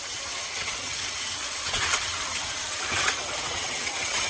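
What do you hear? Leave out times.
Several battery-powered Plarail toy trains running on plastic track: a steady whir and rattle of small motors and wheels, with frequent sharp clicks and a few louder clacks.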